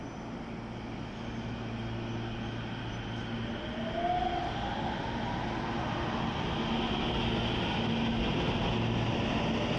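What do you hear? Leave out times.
JR West 521 series electric multiple unit pulling away.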